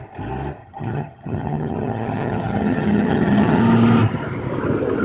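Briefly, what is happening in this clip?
1995 Dodge pickup's 12-valve Cummins 5.9-litre inline-six turbo diesel accelerating toward and past the camera.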